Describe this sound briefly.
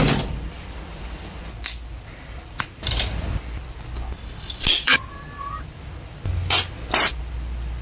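Twigs and thin wooden strips being handled and cut.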